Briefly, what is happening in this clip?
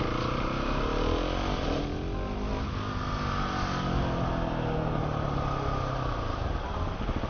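Motorcycle engine running loud as the bike accelerates, its pitch rising and falling several times.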